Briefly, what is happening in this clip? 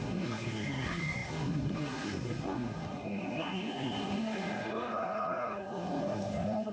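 Several sport motorcycle engines revving over and over, their pitch sweeping up and falling back, often overlapping, with voices in the crowd underneath.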